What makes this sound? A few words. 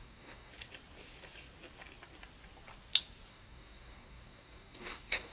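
chewing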